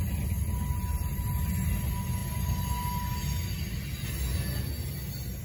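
Loaded centerbeam flatcars of a freight train rolling past: a steady rumble of wheels on rail, with a thin wheel squeal that swells in the middle and fades away. The sound eases off somewhat near the end.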